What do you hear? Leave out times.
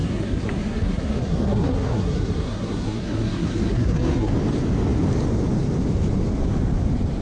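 Ocean surf breaking and washing up the beach, with strong wind buffeting the microphone.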